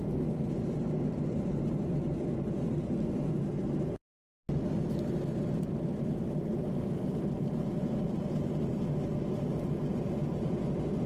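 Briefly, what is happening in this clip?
Jet airliner cabin noise in cruise: the steady rush of engines and airflow heard from a window seat.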